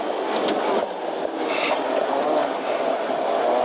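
Engine of a rally-prepared Toyota Corolla running at speed, heard from inside the stripped cabin, with road noise. The engine note holds steady and gets slightly louder toward the end.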